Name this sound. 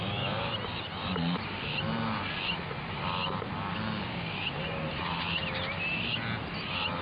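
wildebeest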